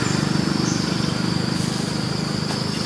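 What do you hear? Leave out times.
Insects trilling in the forest: one steady, high, unbroken tone, faint, with a low pulsing hum beneath it.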